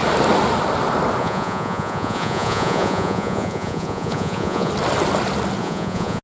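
Sea waves washing steadily on a beach, with some wind on the microphone. The sound drops out briefly near the end.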